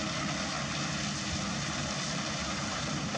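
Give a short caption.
Kobelco SK200 hydraulic excavator's diesel engine running steadily under working load, a loud continuous drone.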